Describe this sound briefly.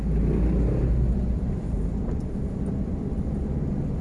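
Car interior noise while driving on a wet road: a steady low rumble of engine and tyres.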